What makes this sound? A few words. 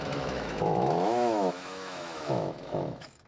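chainsaw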